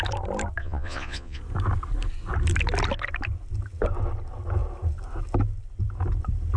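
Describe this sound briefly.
Muffled low rumble and rush of water moving past an underwater camera housing as a freediver swims.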